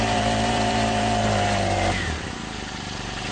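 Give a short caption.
Four-stroke brush cutter engine test-running after a rocker arm replacement.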